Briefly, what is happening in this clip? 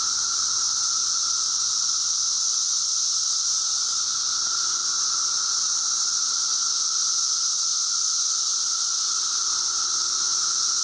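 Dense chorus of Brood XIII periodical cicadas (seventeen-year cicadas): a loud, steady, high-pitched whine, with a lower droning call beneath it whose notes now and then drop in pitch at their ends.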